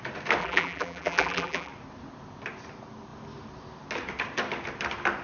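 A cat's claws scratching and catching on a sisal-rope scratching post as it climbs, in two bursts of quick scratchy rasps, each about a second and a half long, with a single click between them.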